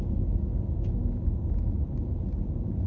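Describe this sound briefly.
Steady low road rumble of a car driving at speed, heard from inside the cabin: tyre and road noise with no change in pace.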